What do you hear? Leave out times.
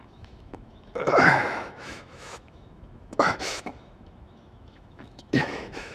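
A man breathing hard from exertion during a heavy set of lifts.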